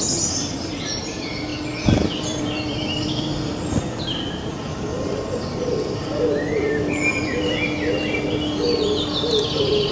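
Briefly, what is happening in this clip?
Songbird singing.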